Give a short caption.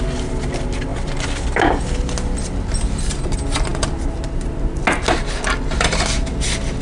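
Paper banknotes rustling and flicking as a stack of cash is handled and slid into a translucent envelope, with a few short crisp rustles.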